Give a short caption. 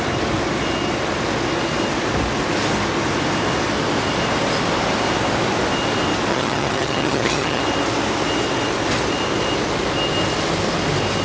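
Heavy diesel road-construction machinery, an asphalt milling machine and a wheel loader, running steadily with a constant hum.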